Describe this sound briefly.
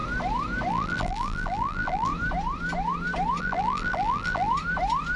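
Ambulance siren in yelp mode.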